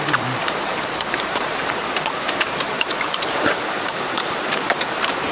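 Close-up chewing and lip-smacking on cooked chicken: many irregular wet clicks over a steady hiss.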